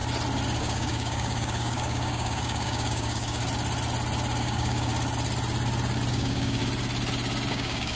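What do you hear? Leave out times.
Tata Hitachi mini excavator's diesel engine running steadily as it digs.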